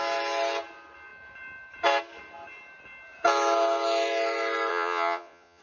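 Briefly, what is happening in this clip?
A grade-crossing warning bell rings in a steady pulse over the growing rumble of an approaching Amtrak Pacific Surfliner train.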